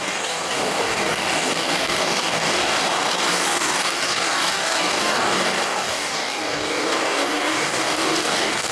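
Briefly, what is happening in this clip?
H0-scale model train running on the layout: a Lima BR E151 electric locomotive's motor and its plastic-wheeled wagons rolling and rattling over the track.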